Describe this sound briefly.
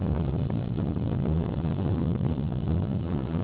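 Wind rushing over the microphone of a vehicle moving at highway speed, with road and engine noise beneath: a loud, steady, low-heavy rumble.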